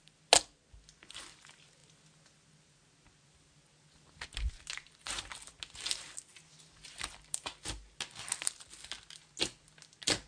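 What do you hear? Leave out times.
Thick red slime, clear slime with makeup and glitter mixed in, being handled.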